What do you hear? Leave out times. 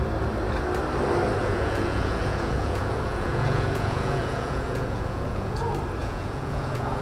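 Steady low outdoor rumble with faint voices in the background.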